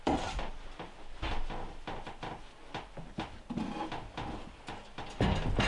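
Leather work boots handled on a wooden windowsill: an irregular string of knocks, taps and rubbing as they are picked up, turned over and set down.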